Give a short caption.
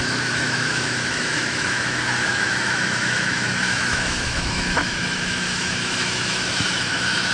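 Fast rescue boat under way at speed: its engine runs with a steady drone and a high whine, over rushing wind and water. A few sharp knocks stand out.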